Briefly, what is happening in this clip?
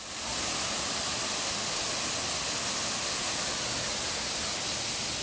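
Waterfall rushing.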